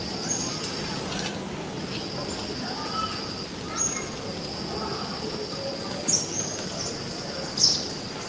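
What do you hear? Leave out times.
High-pitched steady insect drone that cuts out briefly a few times, with a few short high bird chirps and scattered sharp clicks.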